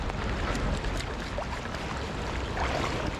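Steady rushing noise of river water, with wind buffeting the microphone.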